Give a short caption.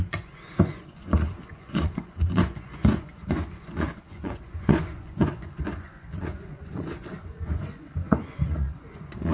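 Kitchen knife chopping fresh rosemary on a plastic cutting board.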